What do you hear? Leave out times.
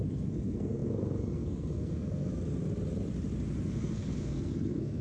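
Motorcycle engine running on the move under a steady rush of road and wind noise, its pitch rising and falling as the rider speeds up and eases off.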